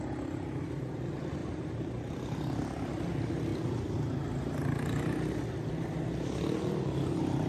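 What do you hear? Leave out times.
Several quarter midget race cars' small single-cylinder engines buzzing together as a pack laps a small oval, the pitch rising and falling as cars pass and lift through the turn.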